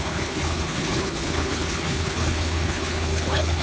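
A small boat's motor running steadily at cruising speed, a constant low hum, with wind and water rushing past the open hull.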